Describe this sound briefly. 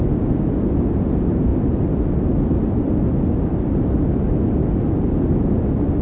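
Steady, unchanging deep noise with no rhythm or pitch, most of it low and little hiss on top: an ambient calming-sound track of the brown-noise kind.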